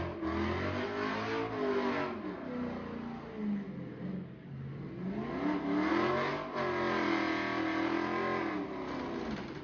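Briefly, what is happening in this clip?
Pickup truck engine revving hard through a burnout, its pitch winding up and falling back again and again, about four long surges, with the rear tyres spinning on the pavement.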